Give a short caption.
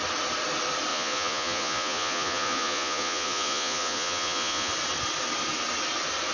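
Handheld hair dryer blowing steadily, a continuous rush of air with a faint steady whine in it.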